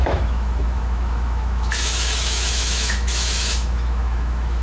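Aerosol butter cooking spray hissing from the can in two sprays about two seconds in, a longer one of about a second and then a short one.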